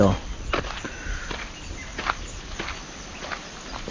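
Footsteps on a dirt road at an unhurried walking pace, about one step every three quarters of a second, right after a man's voice stops.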